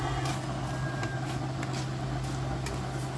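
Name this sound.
gas burner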